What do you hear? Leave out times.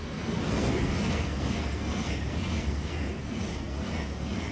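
Trains running through the station.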